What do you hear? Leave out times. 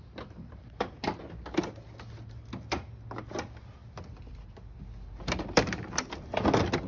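Plastic front-end clip of a 2017 Chrysler Pacifica knocking and clicking as it is worked around over its locating pins. Irregular single knocks.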